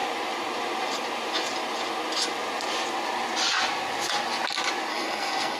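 Handling noise of a carburetor and sheet-metal air box being turned over: a short scrape about three and a half seconds in, then a sharp metallic click and two quick clicks, over a steady background hiss.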